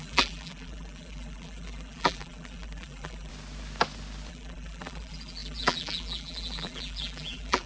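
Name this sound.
digging tool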